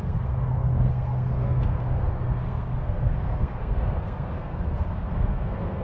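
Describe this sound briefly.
Steady outdoor rumble of wind and distant traffic.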